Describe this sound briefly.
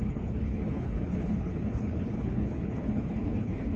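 Steady low engine noise from a Lufthansa Airbus A380's four Rolls-Royce Trent 900 turbofans at taxi power as the jet taxis forward.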